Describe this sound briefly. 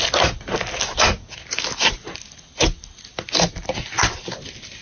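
Glossy slime being kneaded and stretched by hand, giving a run of irregular sticky pops, clicks and crackles, with some louder snaps.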